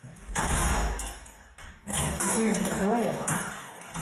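A front door slamming shut once, about half a second in, with a heavy thud that dies away over about a second.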